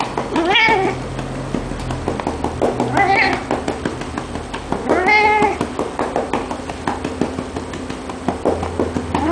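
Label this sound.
cat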